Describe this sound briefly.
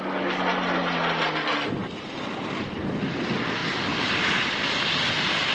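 A Spitfire's piston engine passing overhead.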